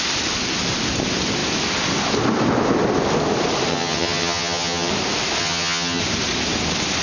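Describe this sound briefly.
Heavy rain pouring down steadily in a thunderstorm.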